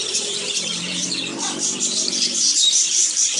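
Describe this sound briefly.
A flock of budgerigars chattering, with a dense run of quick chirps and warbles throughout.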